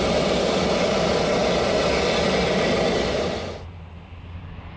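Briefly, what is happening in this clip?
Airbus A330MRTT's Rolls-Royce Trent 700 jet engines running at low power as the aircraft taxis, a steady engine drone with faint whining tones.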